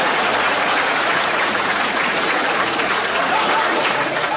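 Studio audience applauding, a loud, dense crackle of many hands clapping that holds steady throughout.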